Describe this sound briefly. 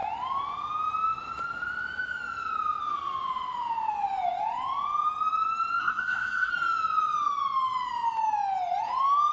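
Ambulance siren in wail mode.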